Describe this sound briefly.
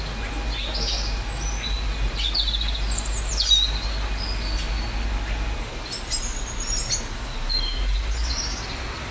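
Birds chirping: short, high calls scattered throughout, over a steady low background rumble.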